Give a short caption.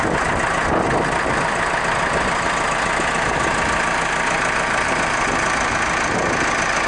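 Massey Ferguson 5445 tractor's four-cylinder diesel engine idling steadily.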